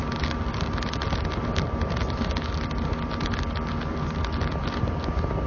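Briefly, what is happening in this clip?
Small boat under way at speed: loud wind buffeting the microphone over the steady drone of the boat's motor.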